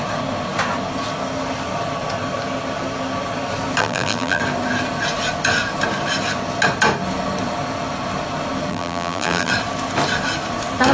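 Small chopped pieces frying in oil in a black frying pan with a steady sizzle, as a metal ladle and tongs scrape and clink against the pan while stirring. Sharp clinks come about three and a half and six and a half seconds in, and a busier clatter of metal on the pan near the end.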